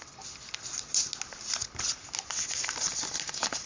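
Sheet of origami paper being folded and creased by hand: irregular light crinkles and sharp little clicks as a small corner is bent down and pressed flat.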